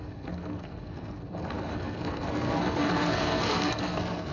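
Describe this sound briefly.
Heavy thunderstorm rain with a steady low mechanical hum underneath.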